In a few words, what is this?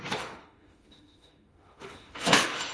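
footsteps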